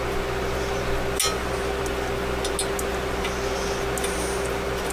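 Small metallic clicks and ticks from parts of an airplane flap-handle assembly being handled and fitted, with one sharp click about one and a half seconds in, over a steady hum.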